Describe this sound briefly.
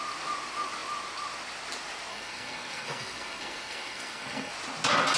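A few sharp knocks as the steel ammo can is handled.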